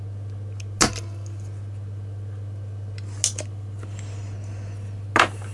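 Spring-loaded desoldering pump (solder sucker) firing with a sharp snap, three times about two seconds apart, sucking molten solder out of through-hole joints on a circuit board so a component can be removed. A steady low hum runs underneath.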